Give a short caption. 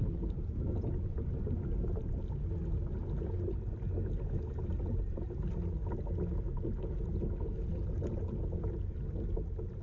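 Steady drone of a small motor pushing a fishing kayak along, a constant hum with a heavy low rumble of wind and water underneath.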